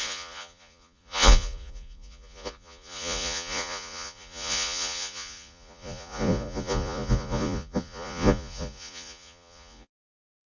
Handling and opening a box from Amazon
Handling and opening a medium-sized Amazon box. Ripping the package open after shaking it. Pulling out the plastic air pouches and multiple small products from the box. Rustling items around. Setting items down on a desk. Throwing the box.
Recorded in my studio on a Neumann TLM 103 microphone.
amazon, handle, opening, packaging, plastic, shake, squish, ziplock